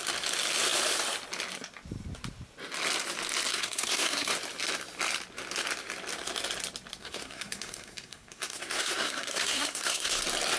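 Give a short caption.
Grey plastic poly mailer bag crinkling and rustling as it is handled and cut open with scissors, with a few sharp clicks along the way.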